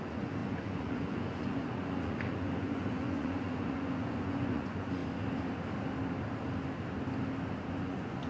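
CAF rubber-tyred metro train running slowly on its steel wheels over plain rails, heard from inside the cab: a steady rumble with a low hum that keeps cutting in and out. The steel wheels carry the train here because this track has no running surface for its rubber tyres.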